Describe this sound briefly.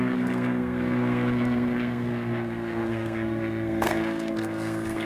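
Supermarine Spitfire's V12 piston engine droning steadily as it flies past overhead, its pitch drifting slightly.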